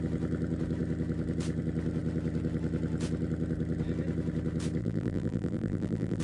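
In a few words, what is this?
car exhaust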